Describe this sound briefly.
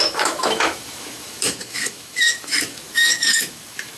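Irregular light metallic clicks and clinks of small steel tools and parts set against a steel three-jaw chuck body, a few of them with a brief ring.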